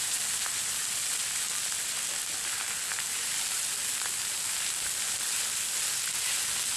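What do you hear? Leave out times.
Thick-cut pork belly sizzling on an iron griddle plate over a wood campfire, with a few sharp crackles scattered through the steady hiss.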